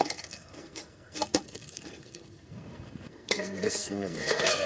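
Steel plate lid clinking and scraping on an iron karahi as it is set in place over the chicken to steam, with a few sharp metal clicks in the first two seconds. A person's voice comes in briefly near the end.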